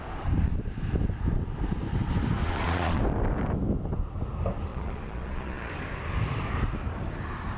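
Wind buffeting the microphone: a dense, gusting low rumble, with a brief hissier swell about three seconds in.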